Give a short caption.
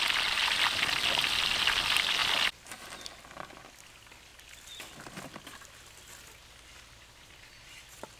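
Hot oil sizzling steadily in a wok, a dense frying hiss.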